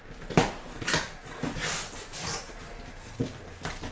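Cardboard shipping case being handled and slid across a tabletop: several knocks of cardboard on the table and a scraping rustle in between.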